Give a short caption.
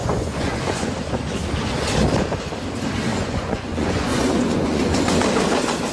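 Double-stack intermodal freight train rolling past close by: a steady loud rumble of steel wheels on rail, with repeated clicks as the wheels cross the rail joints.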